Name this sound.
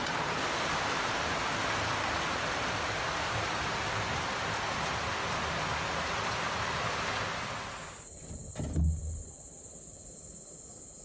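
insects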